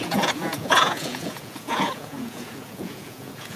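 Macaque monkeys calling: three short, high calls about half a second, a second and one and a half seconds in, the one at about a second the loudest.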